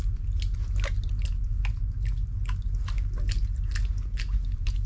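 Wet mud squelching and popping: irregular sharp clicks several times a second over a steady low rumble.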